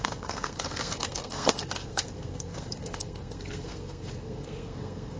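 Wrapper of a 2018 Certified NASCAR trading-card pack crinkling and crackling as it is opened, busy for the first couple of seconds and then dying away.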